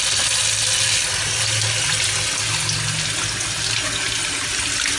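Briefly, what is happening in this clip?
Kitchen tap running steadily into a sink as pomegranates are washed under the stream, with a few light knocks as the fruit is handled.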